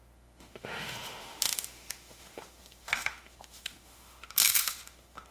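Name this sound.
crab shell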